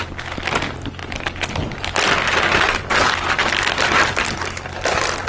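Clear plastic zip-lock bag crinkling and rustling as it is handled and opened, in uneven spells with small crackles, busiest from about one and a half seconds in.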